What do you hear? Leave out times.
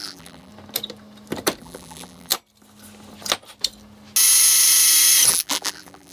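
Cordless drill running in short bursts.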